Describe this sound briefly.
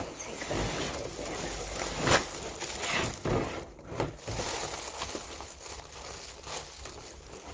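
Plastic wrapping crinkling and a cardboard box rustling as a bagged tower fan is pulled out of its box.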